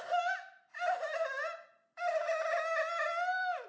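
A person's voice holding three long, high-pitched wailing notes in a row, the last and longest dropping in pitch as it cuts off.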